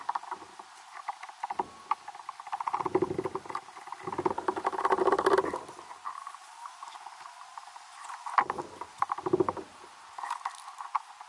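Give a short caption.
Heat gun on high heat blowing a steady hiss with a faint whine while it melts a plastic welding strip.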